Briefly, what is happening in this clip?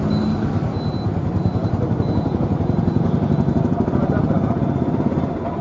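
Several people's voices talking at once by a busy street, with road traffic and motorcycles passing and a few short horn toots.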